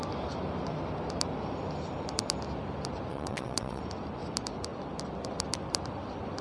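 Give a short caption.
Steady low rumble of distant road traffic, with scattered short sharp clicks through it.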